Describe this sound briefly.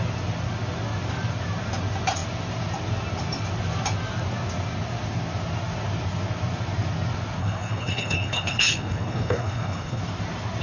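Metal cooking tools clinking several times against a cast-iron takoyaki pan as batter and toppings go in, over a steady low hum in the shop.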